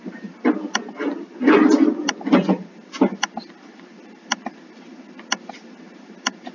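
Computer mouse clicking, sharp single clicks roughly once a second as points are placed along a clipping path. A louder stretch of shuffling noise comes between about a half and two and a half seconds in.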